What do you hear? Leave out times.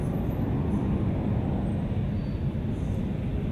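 Steady low rumble of outdoor background noise with a faint hum.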